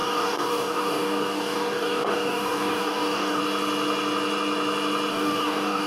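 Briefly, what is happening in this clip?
Small metal lathe's motor drive running with a steady whine.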